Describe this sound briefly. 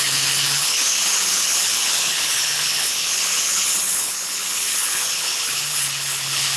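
Angle grinder grinding the steel head of a small lump hammer, its motor note dropping several times as it slows under load and picking up again between passes.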